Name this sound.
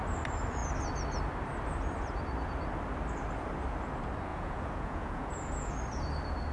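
bird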